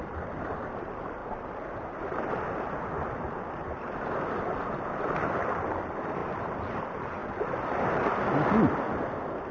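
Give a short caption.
Sea surf washing and breaking over a shallow coral-rock shoreline.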